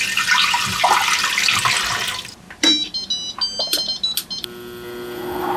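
Water poured from a jug into a pot with a steel steamer basket, splashing for about two seconds. About three seconds in, an induction cooktop's touch controls click and beep several times, and then a steady electrical hum starts with a fan noise rising under it as the hob begins heating.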